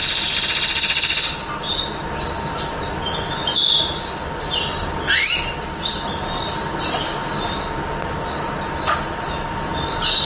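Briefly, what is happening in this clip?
Caged yellow Gibboso Español canaries singing.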